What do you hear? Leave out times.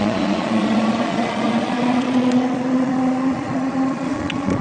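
Class 313 electric multiple unit pulling away and accelerating: its traction motors whine in several tones that rise steadily in pitch, with wheels knocking over rail joints and points, the whole growing fainter as the train draws away.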